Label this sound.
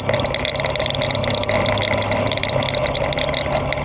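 ATV engine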